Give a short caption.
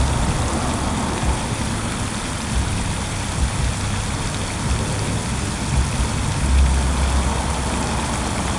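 Wind gusting on the microphone, rumbling low in repeated gusts over a steady outdoor hiss.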